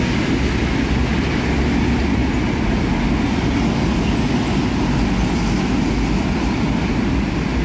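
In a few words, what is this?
traffic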